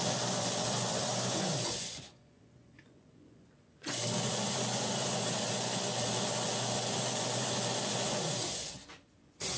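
Atlas lathe's 1.5 HP electric motor running with a steady hum, switched through a newly installed forward/reverse drum switch. It cuts out about two seconds in, starts again abruptly about two seconds later, runs steadily, and winds down near the end.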